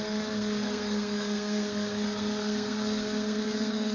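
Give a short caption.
Quadcopter's electric motors and propellers running in flight, heard close up from the onboard camera: a steady hum with several tones that slide apart and together as the motors change speed.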